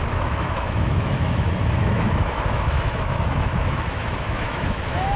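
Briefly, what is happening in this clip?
Loud, steady rush of wind over the microphone at downhill speed, with the rumble of longboard wheels rolling on asphalt underneath it, the level swelling and easing in gusts.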